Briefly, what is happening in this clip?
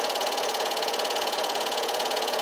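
8mm film projector running steadily, its mechanism making an even, unbroken mechanical noise.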